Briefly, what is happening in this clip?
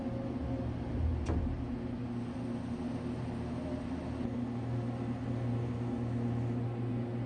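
CNC vertical lathe running with a steady machine hum holding a couple of low tones.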